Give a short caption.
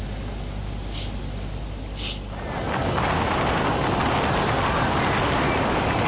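Small boat running under outboard motor power.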